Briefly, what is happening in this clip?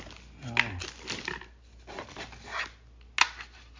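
Plastic pressure washer gun and wand parts being handled and set down on a crinkly plastic packing bag: scattered clicks and knocks with plastic crinkling.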